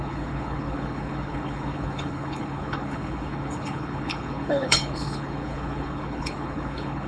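A few light clinks of a metal fork against a plate during a meal, over a steady low hum. The loudest clink comes about five seconds in, just after a short vocal sound from a child.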